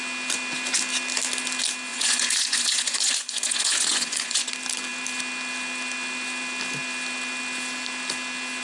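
Trading cards and foil pack wrappers being handled: a busy run of crinkles and clicks for a few seconds, then a few quieter clicks, over a steady electrical hum.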